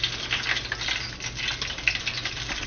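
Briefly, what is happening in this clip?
Fine, steady crackling and sizzling of two freshly deep-fried, battered turkey legs resting on a wire rack, hot oil still popping in the crust.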